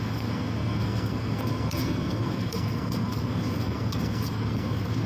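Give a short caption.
Badminton rackets striking a shuttlecock in a rally.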